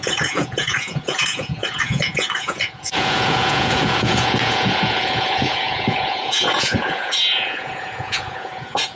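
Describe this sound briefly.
Light metal clicks and clinks of a lighter and hands working at the burner and pot grate of a Coleman 502 white-gas stove as it is tried for lighting.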